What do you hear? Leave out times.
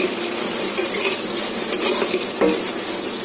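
Chopped okra and onion frying in oil in a steel kadai, sizzling steadily while a flat steel spatula stirs and scrapes through it.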